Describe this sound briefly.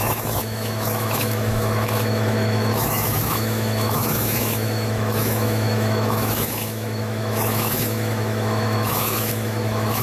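Vacuum cleaner running steadily through a hose nozzle, sucking up dry yellow flakes and clumps of dust and hair from carpet.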